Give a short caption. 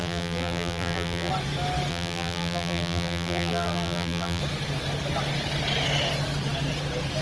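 A steady, low hum of an idling car engine that does not change, with people talking over it.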